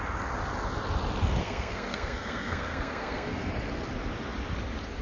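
Steady rushing noise with a gusty low rumble of wind on the microphone, swelling about a second in and then slowly easing.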